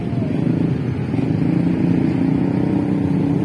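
A road vehicle's engine running steadily, getting louder over the few seconds as it comes closer.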